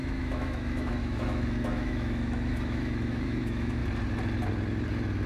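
KTM 790 Adventure Rally's parallel-twin engine running steadily at low revs, with no revving.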